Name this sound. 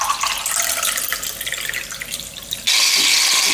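water pouring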